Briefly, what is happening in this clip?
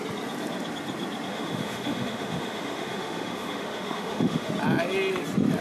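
Outdoor court ambience: a steady background of traffic noise with people talking now and then, and a few short sharp knocks of tennis balls being struck.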